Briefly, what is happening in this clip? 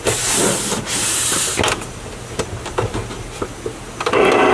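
Cricut cutting machine starting to work, feeding its mat and moving the tool carriage. A few light clicks and short hisses come first.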